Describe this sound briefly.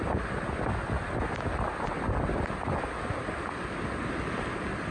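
Hurricane-force eyewall wind gusting and buffeting the microphone, with a rumble of wind noise, sharp crackles and the hiss of torrential rain.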